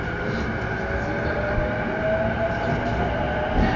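Running sound inside a JR East E233-7000 series motor car (MoHa E233-7207): the Mitsubishi IGBT-VVVF traction drive whines steadily upward in pitch as the train gathers speed. Over it runs the constant loud noise of the car's air conditioning, with a couple of knocks.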